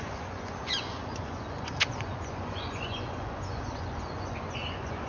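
Small birds chirping over a steady low background rumble, with two sharp clicks, the louder one about one and a half seconds in.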